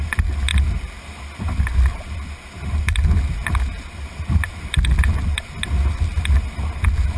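Whitewater rushing around a canoe in a rapid: a heavy, uneven low rumble of water buffeting the microphone, with frequent sharp taps and slaps of water striking the canoe's deck and hull.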